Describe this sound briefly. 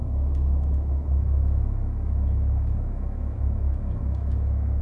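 Deep, steady rumbling drone, a suspense sound-design bed.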